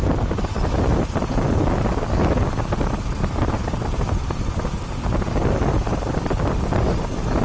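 Heavy wind buffeting the microphone: a loud, steady low rumble.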